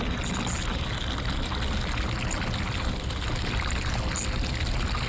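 Steady trickling and splashing of water around a fishing kayak's hull.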